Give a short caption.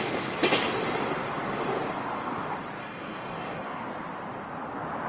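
Freight container trains passing.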